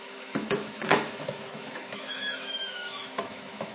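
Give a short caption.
Steel axe-head parts being handled and laid on a wooden tabletop: a few scattered light knocks and clinks of metal on metal and wood.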